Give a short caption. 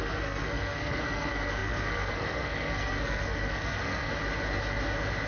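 1960 Constructa K5 Type 63 front-loading washing machine running, its motor and drum giving a steady low hum and rumble with a faint high whine.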